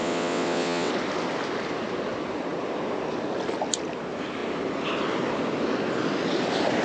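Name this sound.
ocean surf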